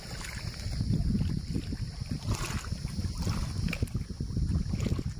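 Wind buffeting the microphone in irregular gusts, a heavy low rumble over a steady high hiss, beside a rippling lake.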